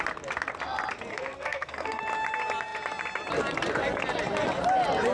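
Scattered hand clapping from a small audience, irregular claps through the whole stretch, with voices chattering.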